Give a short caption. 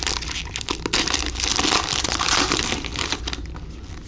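Foil wrapper of a Topps baseball-card retail pack being torn open and crinkled.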